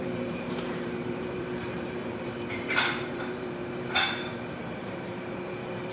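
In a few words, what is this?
machine hum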